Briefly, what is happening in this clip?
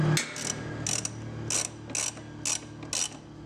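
Socket ratchet wrench with a half-inch socket clicking in short back-and-forth strokes as it runs a nut down onto a positive terminal stud.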